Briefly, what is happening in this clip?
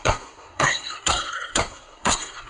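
Pistol shots fired in quick strings of several rounds, with short pauses between strings while the shooter moves between positions.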